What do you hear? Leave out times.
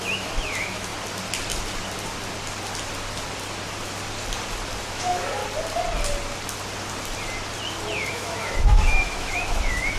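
Steady rain falling on roofs and foliage, with a bird chirping in two spells of short, quick up-and-down notes.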